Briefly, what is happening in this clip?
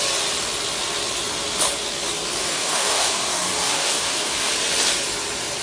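A hand-held power tool running at a trench cut in the road.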